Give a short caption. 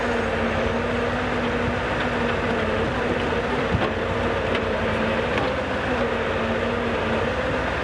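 Scania R650's 16-litre V8 diesel running steadily at raised revs to drive the timber crane's hydraulics, its pitch wavering slightly as the crane works, with a few faint knocks of logs.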